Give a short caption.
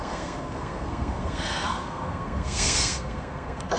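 A distressed woman breathing hard.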